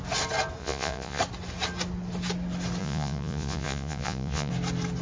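A dry cloth rubbed over the cylinder head's exhaust-manifold mating surface in repeated, irregular wiping strokes, with a steady low hum underneath.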